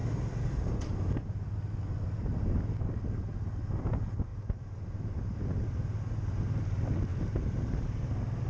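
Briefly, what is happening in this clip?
Motorcycle engine running steadily while riding, heard from on the bike with wind rushing over the microphone.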